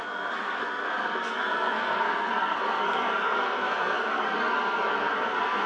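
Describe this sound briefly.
Shortwave band noise: a steady rushing hiss from the loudspeaker of a Geloso G4/218 valve receiver after the station's AM carrier drops off.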